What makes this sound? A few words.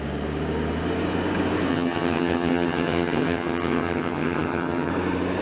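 backhoe loader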